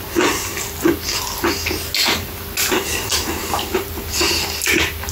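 A person chewing a mouthful of burger: faint, irregular wet clicks and smacks from the mouth, a dozen or so, with one sharper click about two seconds in.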